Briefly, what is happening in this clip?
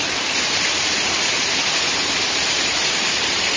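Waterfall and small cascades running over boulders: a steady, even rush of falling water, with no change throughout.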